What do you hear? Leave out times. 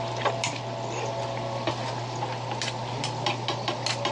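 Metal knife tapping and scraping on a plastic cutting board in quick, irregular clicks as fish cake paste is cut into portions, over the steady sizzle of hot frying oil.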